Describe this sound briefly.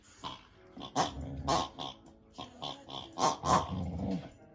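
Boxer dog play-growling in repeated short bouts while mouthing and chewing a rubber toy.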